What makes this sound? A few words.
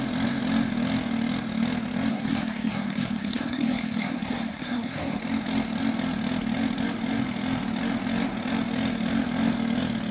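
engine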